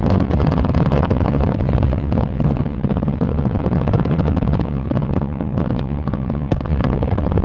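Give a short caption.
Fireworks display: a dense, continuous barrage of shell bursts and crackle, the booms running together almost without a break.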